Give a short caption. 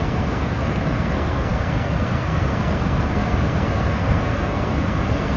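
Steady low rumble of the large cruise ship Mein Schiff 1 sailing past, mixed with wind on the microphone.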